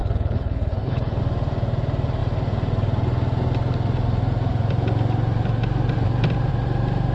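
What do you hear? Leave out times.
Motorcycle engine running while riding along a street, its note rising and falling gently with the throttle.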